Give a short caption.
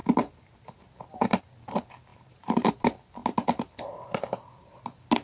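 Close-up crunching and chewing of Toxic Waste sour hard candy in the mouth.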